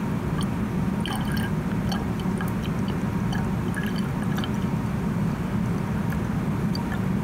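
Deionized water poured in a thin stream from an open plastic wash bottle into a glass volumetric flask: a faint trickle with small scattered drips and ticks, over a steady low hum.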